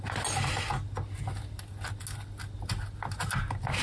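Small irregular clicks and taps of a 50-pin to 40-pin connector adapter being handled and pushed into place on an 8-inch floppy drive's connector, over a faint steady low hum.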